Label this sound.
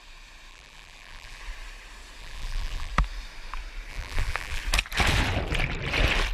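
whitewater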